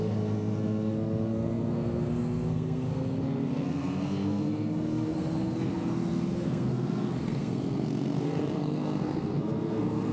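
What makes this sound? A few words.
motorcycle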